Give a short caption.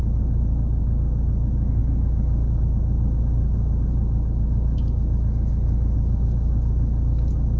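Steady low rumble inside a car cabin, with the engine idling and the climate control running, and a few faint clicks.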